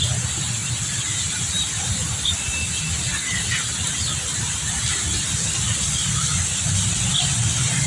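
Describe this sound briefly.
Outdoor background: a steady low rumble, a steady high hiss and scattered short high chirps, with no calls from the cats.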